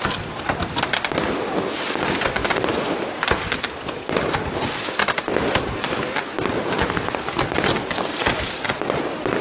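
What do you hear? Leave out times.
Fireworks display: aerial shells bursting and comets launching, many sharp bangs in quick succession over a continuous rushing noise.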